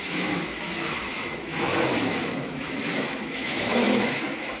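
Reve D RDX 1/10 rear-wheel-drive RC drift car being driven: its electric motor and drivetrain whirring, swelling and easing several times with the throttle.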